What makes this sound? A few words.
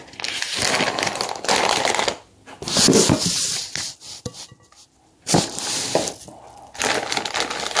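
food packaging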